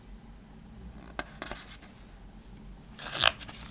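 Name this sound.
paper booklet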